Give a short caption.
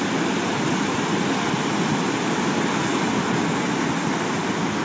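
Ocean surf: a steady rush of breaking waves.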